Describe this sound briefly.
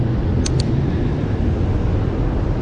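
Steady low rumble of a Specialized Stumpjumper mountain bike rolling along, with a few sharp clicks scattered through.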